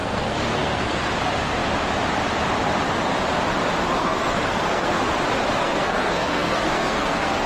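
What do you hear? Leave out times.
Ocean surf washing onto a beach: a steady, unbroken rush of breaking waves.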